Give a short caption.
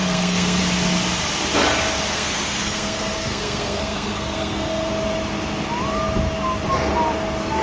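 Steady machine hum with a whine from a robot arm tending a Mazak Quick Turn 350MY CNC lathe.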